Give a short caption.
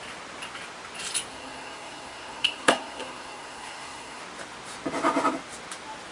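Small handling sounds from a brass steampunk ballpoint pen and its cap.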